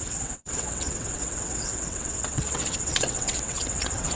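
Crickets chirring steadily in a high, fine pulse, with a brief dropout about half a second in. Over it come soft, scattered clicks of a hand mixing rice and curry on a steel plate, and a mouthful being taken near the end.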